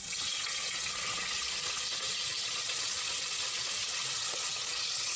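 Sliced onions tipped into hot oil in a pressure cooker, starting to sizzle suddenly a quarter of half a second in and then frying in a loud, steady sizzle with a few pops.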